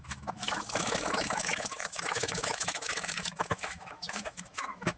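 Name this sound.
pouring water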